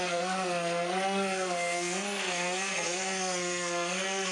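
Small two-stroke scooter engine held at high revs for a burnout, a loud steady high-pitched drone that wavers slightly in pitch.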